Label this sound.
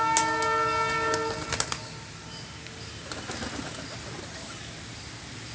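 horn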